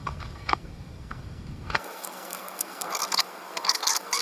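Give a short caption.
Crinkling and light clicks of a paper wrapper being handled and torn apart by hand.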